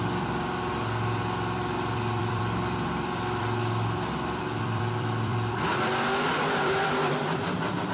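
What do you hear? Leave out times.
Monster truck engine running in an arena.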